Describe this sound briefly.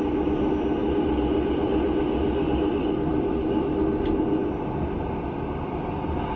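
Rhaetian Railway metre-gauge passenger train running, heard from inside the coach: a steady rumble with a constant hum.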